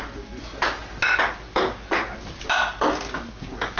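Ping-pong ball being rallied in a hallway, clicking off the paddles and bouncing on the hardwood floor: a string of sharp clicks, about two a second, often in quick pairs.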